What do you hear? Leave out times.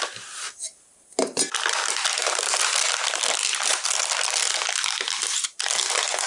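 Baking parchment (cooking sheet) crinkling and tearing as it is peeled away from a baked sponge cake.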